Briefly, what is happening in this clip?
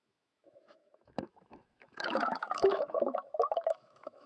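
Water gurgling and sloshing, picked up underwater by a camera in its housing.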